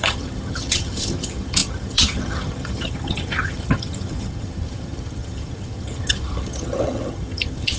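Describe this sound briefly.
Close-miked chewing and biting of mantis shrimp.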